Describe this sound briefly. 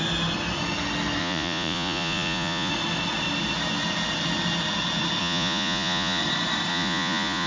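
Roomba 960 robot vacuum running with a steady whir and a thin high whine as it drives across carpet to its charging dock, homing on its own now that the broken wire to its docking IR receiver has been repaired.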